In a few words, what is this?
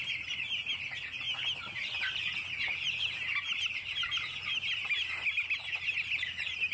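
chicks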